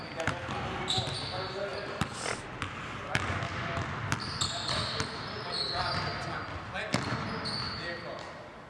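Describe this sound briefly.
Basketballs dribbled hard on a hardwood gym floor, many sharp bounces in quick succession, mixed with short high sneaker squeaks as players cut and change direction.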